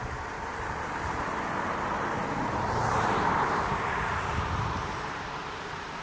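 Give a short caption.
A car driving past on the road.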